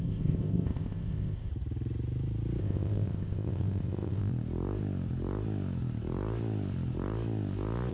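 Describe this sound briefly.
Honda CRF150L's single-cylinder four-stroke engine, stock, running through a Norifumi Rocket 4 titanium aftermarket exhaust.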